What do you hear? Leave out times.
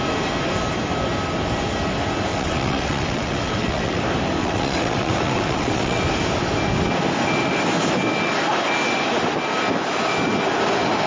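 Steady jet and apron noise from aircraft taxiing.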